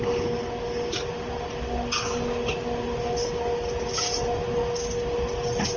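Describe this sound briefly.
Scattered clinks and scrapes of utensils against an aluminium pressure cooker as it is opened and the cooked daal is stirred with a wooden spoon, over a steady low hum.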